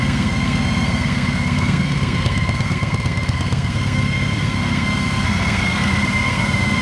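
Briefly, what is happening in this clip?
Honda CTX1300's 1,261 cc V4 engine idling steadily, heard close to its exhaust, with no change in revs.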